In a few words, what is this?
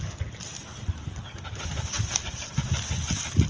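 dog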